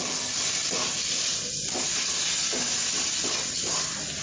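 Onion, tomato and ground-spice masala sizzling in oil in a metal kadai while a wooden spatula stirs and scrapes it, strokes about once a second. This is the masala being sautéed down (kosha) for dal fry.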